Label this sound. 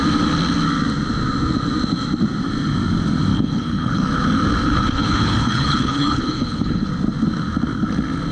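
motorcycle engine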